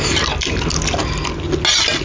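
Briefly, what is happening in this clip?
Spoons and forks clinking and scraping on steel and ceramic plates during eating, with short slurps of noodles in between.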